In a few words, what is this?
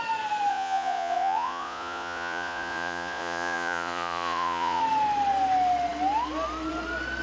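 siren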